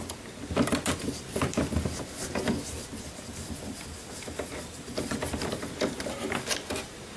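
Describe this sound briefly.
Scattered small clicks and light rattles of a screw tool and the machine's plastic housing being handled as an oval head screw is turned out of a Jura ENA 4 espresso machine with an oval head key.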